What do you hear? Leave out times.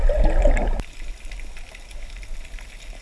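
Underwater sound heard through a camera's waterproof housing: loud bubbling and churning water as a sea lion swims close, trailing bubbles.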